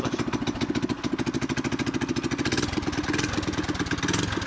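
Small single-cylinder minibike engine running steadily just after starting, with rapid, even exhaust pulses.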